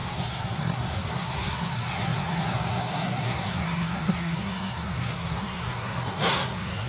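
Jet airliner's engines running steadily at low power as the plane rolls along the runway after landing, a constant rushing hum with a thin high whine. A short rush of noise about six seconds in.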